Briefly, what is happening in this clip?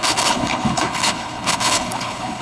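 Handling noise from a Panasonic RQ-705 portable reel-to-reel tape recorder's case as it is moved and turned upright: about half a dozen scattered clicks and knocks.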